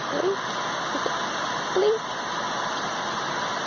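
A baby makes three short babbling sounds, each a brief rising vocal squeak, about half a second, a second and two seconds in. A steady hiss runs underneath them.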